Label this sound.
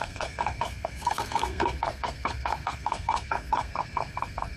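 stirring stick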